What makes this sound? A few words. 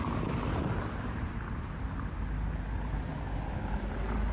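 traffic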